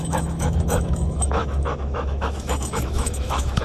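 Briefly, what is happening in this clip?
Golden retriever panting fast and close, heard from a camera strapped to his chest, with knocks and jostling from the harness as he moves.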